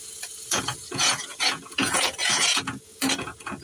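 A metal spoon stirring and scraping spice masala with tomato purée around a non-stick kadhai as it fries. After a short quiet start come a run of scraping strokes with sharp clinks of spoon on pan, one about a second in and one near the end.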